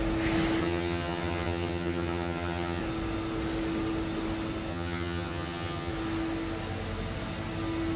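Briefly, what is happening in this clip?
Steady mechanical drone of running machinery, a constant hum over a low rumble.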